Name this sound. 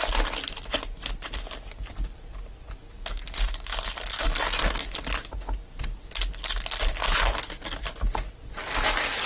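card pack wrapper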